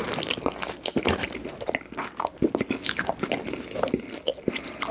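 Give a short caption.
Close-miked mouth sounds of a person biting and chewing cheese pizza.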